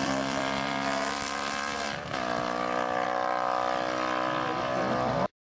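Classic 500 cc racing motorcycle engine running hard at high revs. The sound jumps to a different pass about one and a half seconds in and cuts off suddenly near the end.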